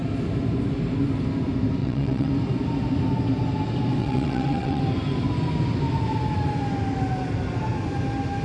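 Lisbon Metro electric train running into an underground station platform, a steady rumble of wheels and running gear. A thin whine drops in pitch about halfway through, then holds steady.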